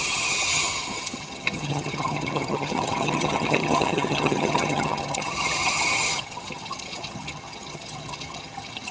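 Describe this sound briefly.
Scuba breathing through a regulator, heard underwater.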